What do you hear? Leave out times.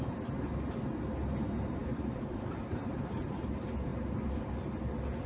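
Steady rumble of a car driving on an asphalt highway: tyre and engine noise heard from inside the cabin.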